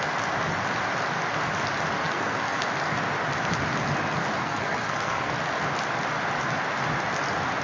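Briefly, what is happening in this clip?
Steady rain falling: an even hiss with scattered single drop ticks.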